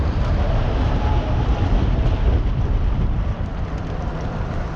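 Wind buffeting the microphone of a bicycle rider's camera while riding at speed, mixed with the rumble of tyres on the road. A faint steady low hum joins near the end.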